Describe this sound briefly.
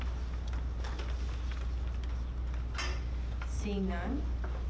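Meeting-room background: a steady low hum under faint murmured voices, with a few small clinks and knocks of things being handled on the tables.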